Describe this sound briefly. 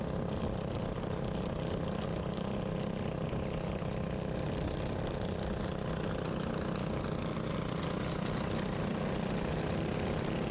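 A minibike's small engine running at a steady, unchanging pitch.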